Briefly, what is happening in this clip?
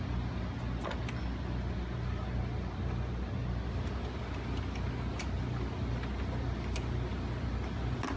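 Steady low machine hum with a few short, sharp metallic clicks and taps.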